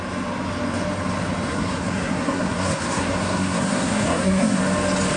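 A pair of British Rail Class 86 electric locomotives hauling a container train, running past at speed and growing louder as they approach. Their motors and equipment give a steady hum with a few higher held tones, and wheel-on-rail noise builds from about two and a half seconds in.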